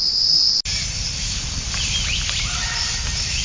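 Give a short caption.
Insects trilling steadily in a forest ambience. The mix changes several times.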